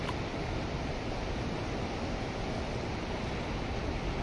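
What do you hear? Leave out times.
River water rushing steadily, an even noise that neither rises nor falls.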